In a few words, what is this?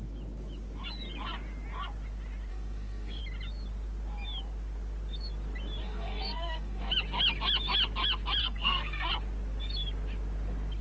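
birds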